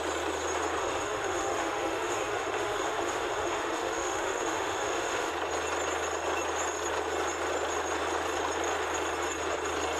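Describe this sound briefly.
Borewell drilling rig running steadily: a continuous, loud, even machine noise that does not change.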